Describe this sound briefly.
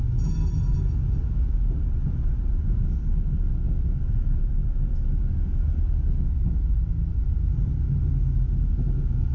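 Tram running along the track, heard from inside at the front.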